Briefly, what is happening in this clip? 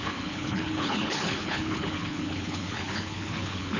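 JCB 205 excavator's diesel engine running steadily.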